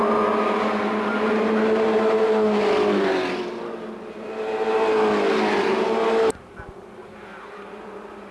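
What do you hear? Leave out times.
Formula Ford racing car engines at high revs passing through a bend, the pitch falling and rising as they brake and accelerate.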